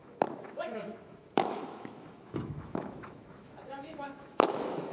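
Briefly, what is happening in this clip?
Padel rally: the ball is struck back and forth by rackets and bounces off the court, giving about five sharp hits spread over the span.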